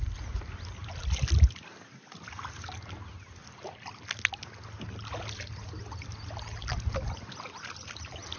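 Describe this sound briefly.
Kayak being paddled, with water splashing and dripping off the paddle.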